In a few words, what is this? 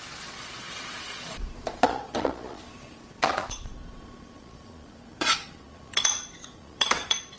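lunch box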